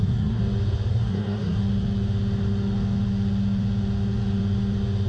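Rotax 503 two-stroke twin engine of an ultralight trike running steadily in flight, with a constant drone and airflow rush over the microphone.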